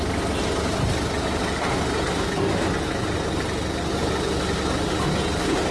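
TCM forklift engine running steadily at idle, with three short knocks a second or so apart near the middle, the last the loudest.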